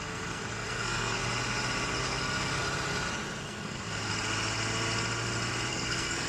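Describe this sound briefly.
Ford F-350's 7.3-litre Powerstroke V8 turbo-diesel running in gear under acceleration, heard from inside the cab.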